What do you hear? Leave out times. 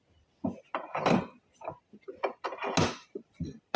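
Irregular knocks, clunks and short clattering of hand tools and metal parts being handled and struck against a steel axle shaft yoke as a new U-joint is fitted.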